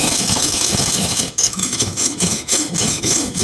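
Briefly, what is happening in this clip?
Wire balloon whisk beating cream and sugar in a stainless steel saucepan, its wires rapidly scraping and ticking against the pan.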